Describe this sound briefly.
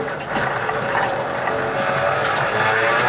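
Hyundai Accent rally car's engine heard from inside the stripped cabin, running at modest revs.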